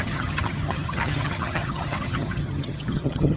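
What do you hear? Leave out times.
A hooked shad splashing and thrashing at the water's surface as it is reeled in, a run of irregular sharp splashes over a steady low rumble.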